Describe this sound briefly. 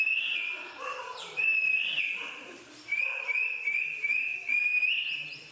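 A man whistling an imitation of birdsong.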